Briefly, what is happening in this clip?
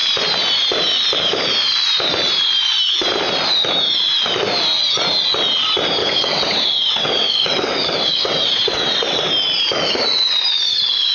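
Fireworks firing a rapid barrage of whistling shots.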